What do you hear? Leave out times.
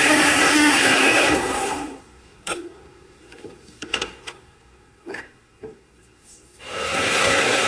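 Workshop machine tools running in turn.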